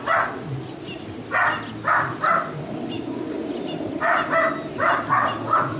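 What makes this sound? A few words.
dog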